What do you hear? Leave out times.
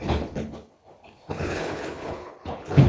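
A hard-shell suitcase being handled and opened.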